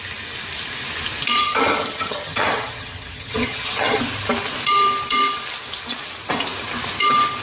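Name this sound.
frying onions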